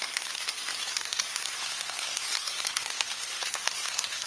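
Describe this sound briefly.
Rain pattering on swamp foliage and the boat: a steady hiss dotted with many small drop ticks.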